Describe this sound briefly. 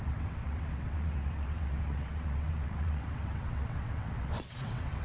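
A golf driver striking a ball off the tee.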